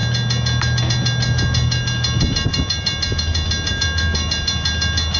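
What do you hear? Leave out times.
Union Pacific diesel-led intermodal freight train approaching on the line.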